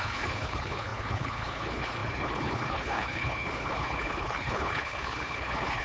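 Motorcycle engine running steadily under way, with wind and road noise at the microphone.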